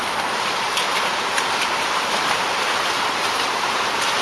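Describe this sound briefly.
Steady hiss of water from the flooded yard, with faint scattered ticks like drops.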